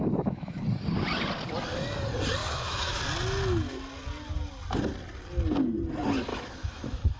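Radio-controlled monster truck's electric motor revving up and down in short whines, with several knocks as the truck lands and bounces on the dirt, the loudest near the end.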